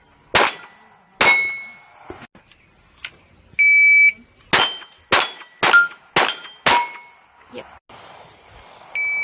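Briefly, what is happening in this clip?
A .22 rimfire pistol firing at steel plates, with a short ring from the steel after each shot. First come four spaced shots.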